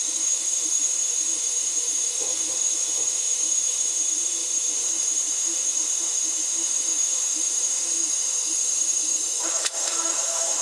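CNC mini mill spindle cutting a hole in metal plate with a 1/8-inch end mill, played back sped up: a steady high whine over a cutting tone that wavers in a regular cycle, a couple of times a second, as the tool circles. About nine and a half seconds in, a click, and the cutting tone changes.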